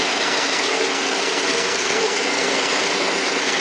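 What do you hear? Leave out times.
Vought F4U Corsair's 18-cylinder Pratt & Whitney R-2800 radial engine running steadily at low power on the ground, with an even, unchanging note.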